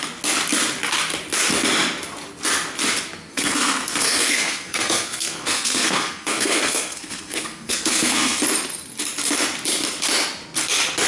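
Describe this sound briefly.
Cowboy boots stomping and grinding on the crushed remains of model train houses.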